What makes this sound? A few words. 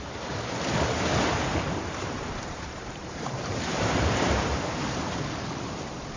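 ocean waves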